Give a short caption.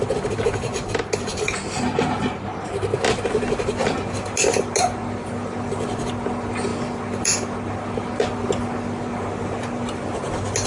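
Kitchen knife slicing red potatoes on a plate: irregular sharp clicks and taps as the blade cuts through and strikes the plate.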